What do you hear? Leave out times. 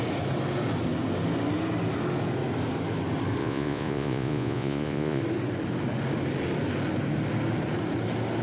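A field of dirt-track modified race cars running at racing speed, their V8 engines loud and continuous, with several engine notes rising and falling over one another as the cars pass.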